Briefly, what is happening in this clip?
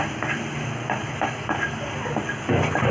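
Garlic cloves sizzling in hot oil in a wok, with a wooden spatula knocking and scraping against the pan as they are stirred.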